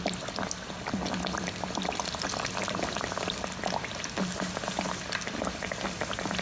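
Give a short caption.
Kachoris deep-frying in hot oil.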